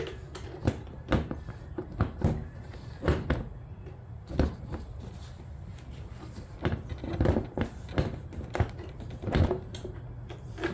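Irregular clicks and knocks as the seat of a 2022 Yamaha MT-10 motorcycle is unlocked and lifted off, plastic and metal parts clacking.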